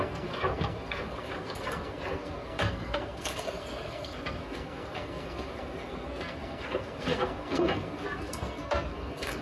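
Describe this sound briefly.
Metal balloon whisk clinking and scraping against a bowl in irregular sharp clicks while hot milk is whisked into egg yolks for custard.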